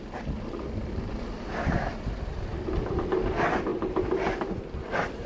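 Mountain bike rattling and clattering down a rough trail, with irregular knocks and metallic rattles from the bike as it takes the bumps.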